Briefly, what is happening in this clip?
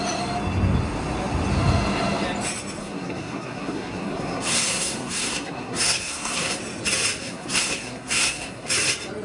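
Metalworking noise from crankshaft machining and finishing.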